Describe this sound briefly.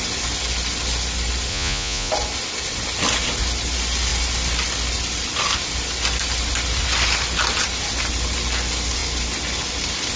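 Steady even hiss.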